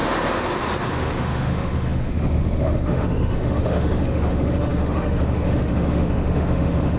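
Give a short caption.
Running noise of a train heard from inside the carriage.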